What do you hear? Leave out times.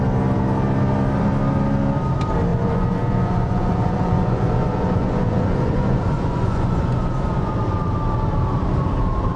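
Supercharged BMW M3 E92 V8 heard from inside the cabin, accelerating hard through the gears: the engine's pitch climbs and drops back at each of several upshifts.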